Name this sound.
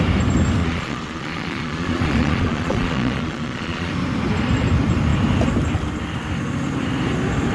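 excavator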